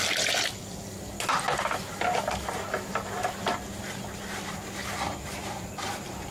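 Wet ground tiger nut mash poured from a plastic bowl into a cloth strainer with a short slosh, then a few sharp clicks and knocks about one and a half seconds in. After that, soft faint wet squelches as the cloth bag of pulp is squeezed to press out the milk.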